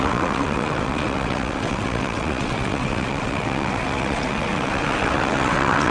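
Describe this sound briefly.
Two coupled ND552 diesel locomotives running light and approaching slowly, their engines rumbling and growing louder as they come closer. Wheels squeal on the curved track.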